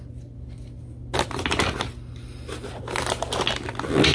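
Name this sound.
plastic bag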